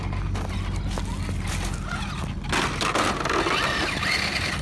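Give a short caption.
Axial Deadbolt RC rock crawler's electric motor and gears whining as it is driven over rocks and up onto a log.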